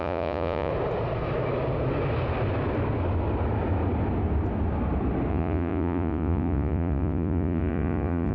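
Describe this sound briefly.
Airbus A321 jet engines at takeoff thrust as the airliner rolls past and climbs out.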